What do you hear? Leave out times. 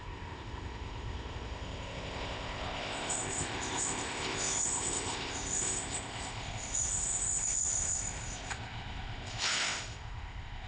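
Sewer vacuum tanker truck's engine running as it drives up and pulls alongside, growing louder as it nears, with a high wavering squeal from the brakes as it slows.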